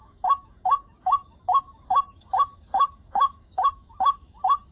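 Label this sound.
waterhen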